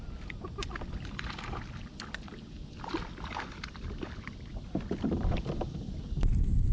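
Wind rumbling on the microphone and water lapping around a fishing kayak, with scattered light clicks and knocks. The wind grows much louder about a second before the end.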